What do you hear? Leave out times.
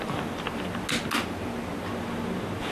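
Three sharp clicks from handling the small LED lights of a jewelry photography setup.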